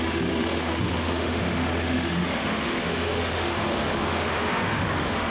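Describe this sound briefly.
Von Roll detachable gondola cabin running through the station on its conveyor tyres, heard from inside the cabin: a steady mechanical rumble with a low hum and a few faint steady whining tones.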